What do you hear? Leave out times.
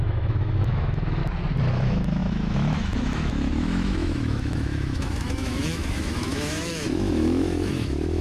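KTM SX-F Factory Edition single-cylinder four-stroke motocross bike engine, revving up and down hard as it is ridden round the track.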